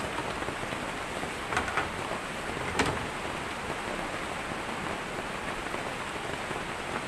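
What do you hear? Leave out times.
Steady hiss.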